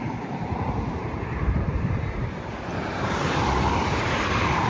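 Road traffic on a highway: tyre and engine noise of passing vehicles, swelling from about three seconds in as a white SUV drives past close by.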